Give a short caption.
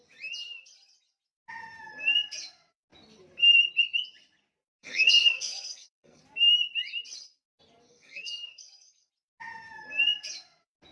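Sooty-headed bulbul singing: short, clear whistled notes and phrases with pauses between.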